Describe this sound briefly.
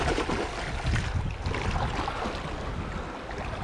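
Wind buffeting the microphone over sea water washing on a shallow reef, with splashing from a hooked fish thrashing at the surface.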